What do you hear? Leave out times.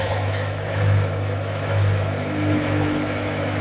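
Gorenje WA72145 front-loading washing machine.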